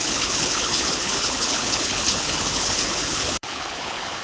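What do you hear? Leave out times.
Rain falling steadily on leaves and palm fronds, an even hiss.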